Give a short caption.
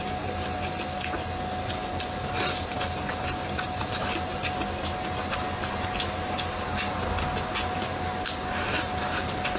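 Close-miked chewing of food, with many irregular sharp clicks and crackles from the mouth, over a steady background hum.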